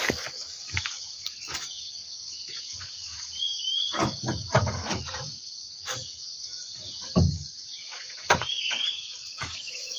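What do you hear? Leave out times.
Steady high-pitched insect chorus of crickets.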